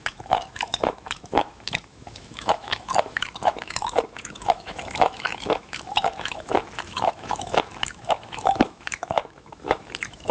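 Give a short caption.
Close-miked chewing of raw sliced spoon worm (gaebul).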